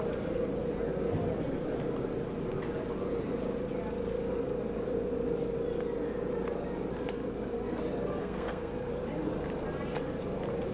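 City background noise: a steady wash of traffic with indistinct voices, a constant hum and a few faint clicks.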